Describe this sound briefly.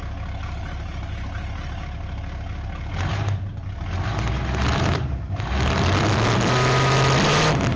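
Chevy 307 small-block V8 in a demolition derby car, running loud through short open header pipes while its ignition timing is being set. It idles steadily.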